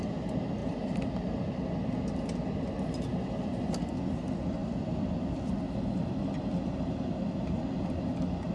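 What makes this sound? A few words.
compressed air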